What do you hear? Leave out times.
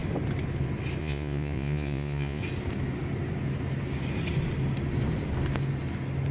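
Hino bus's diesel engine and road noise droning steadily inside the passenger cabin while under way.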